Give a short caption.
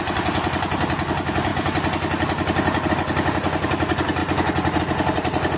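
Engine of a portable drum concrete mixer running steadily with a fast, even chugging beat while the drum turns.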